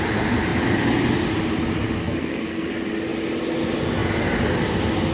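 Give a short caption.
Cars driving past on a street over a steady low hum.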